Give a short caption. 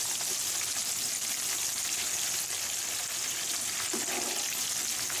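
Potato strips deep-frying in hot oil: a steady sizzle, with now and then a light scrape of a wire mesh skimmer stirring them in the pan.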